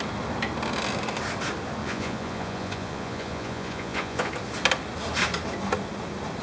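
Handling noise: light rubbing, then a handful of short sharp clicks bunched in the second half, over a steady hiss.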